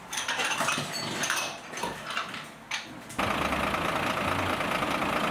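Irregular knocks and clatter, then about three and a half seconds in an abrupt change to a fire engine's motor running steadily.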